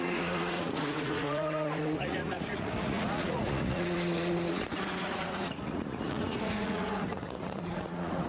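Rallycross cars racing on the circuit, their engines revving hard with the pitch stepping up and down through gear changes.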